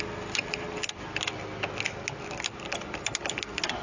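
Irregular sharp metallic clicks and small rattles of hand tools and hardware being handled, several a second, over a faint steady hum.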